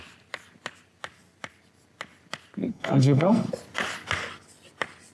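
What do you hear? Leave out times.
Chalk tapping and scraping on a blackboard as letters are written, a string of sharp little clicks at an uneven pace.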